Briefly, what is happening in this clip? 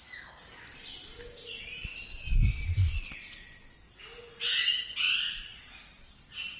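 Several songbirds singing and chirping in a dense chorus of short, quick notes.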